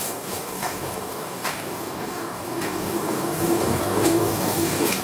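Cabin running sound of a 2015 Hino Blue Ribbon II diesel city bus gathering speed: steady engine and road noise growing louder, with a steady whine joining about halfway through and a few light rattles and clicks.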